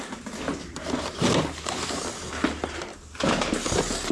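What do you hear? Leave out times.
Handling noise of die-cast toy fire trucks and boxed plastic-windowed models being picked up and shifted in a cardboard box, with scattered clicks and knocks.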